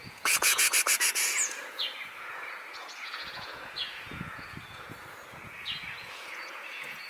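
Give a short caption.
Small birds chirping here and there in the background.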